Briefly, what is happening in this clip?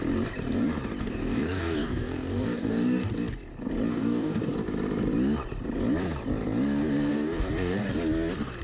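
Yamaha YZ250 two-stroke dirt bike engine being ridden, its pitch rising and falling constantly with the throttle.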